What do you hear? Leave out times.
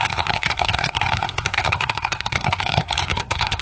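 Fast typing, about 116 words a minute, on a custom 60% mechanical keyboard with Kailh Box Brown tactile switches, thick 1.5 mm PBT keycaps and a wooden case.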